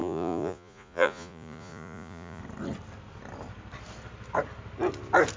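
Boxer dogs play-growling, then a short bark about half a second in and a quick run of short barks near the end.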